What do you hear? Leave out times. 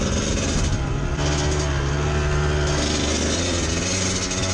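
Motorcycle engine running at low revs.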